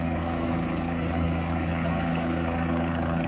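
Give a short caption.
Helicopter running on the ground with its rotor turning: a steady high turbine whine over a constant low engine and rotor drone.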